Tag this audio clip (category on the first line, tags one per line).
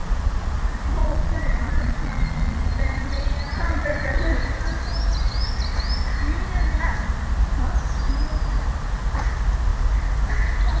Soundscapes > Nature
field-recording
nature
meadow
raspberry-pi
natural-soundscape
phenological-recording
alice-holt-forest
soundscape